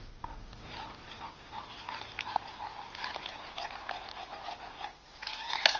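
Silicone spatula stirring a thick red-pepper paste in a glass bowl: sticky, wet squelching and scraping with many small clicks. There are a couple of sharper taps against the bowl near the end.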